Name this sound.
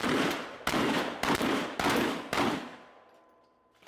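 shotgun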